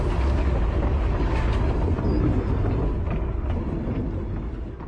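Steady low rumbling noise with scattered clicks and rattles, fading out over the last couple of seconds.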